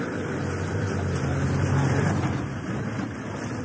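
Military 4x4 driving fast over a muddy track: engine running under load, with the tyres churning and splashing through mud and water. The sound swells around the middle.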